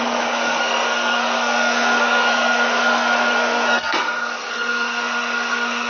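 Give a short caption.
Hot-air blower of a BAK Planon Tape overlap welding machine running steadily, a rushing air sound with a constant whine.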